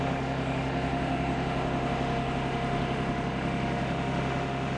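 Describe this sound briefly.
Tractor engine idling steadily.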